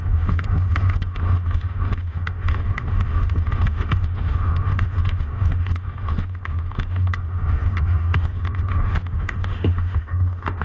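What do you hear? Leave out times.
Riding noise from travelling along a rough grass and dirt trail.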